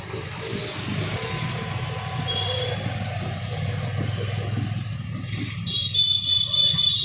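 Steady low engine and road rumble of traffic, heard from an open three-wheeler riding past buses. Near the end a high steady whine sounds for about a second and a half.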